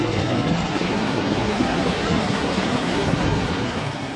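Sea surf breaking on a beach with wind on the microphone, a steady rushing noise that fades out about three and a half seconds in and stops just after five.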